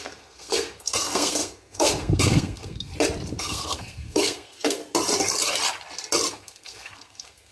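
Steel spoon stirring and scraping through popped sorghum in a large metal kadai. It makes a run of irregular scraping, clattering strokes, about one every half second to a second.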